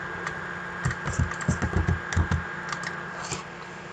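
Computer keyboard keystrokes: a single click, then a quick run of about eight keystrokes lasting a second and a half.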